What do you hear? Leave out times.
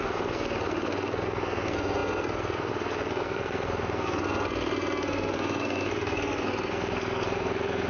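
Homemade mini excavator's 11-horsepower Honda-type petrol engine running steadily while it drives the belt-driven hydraulic gear pump during digging.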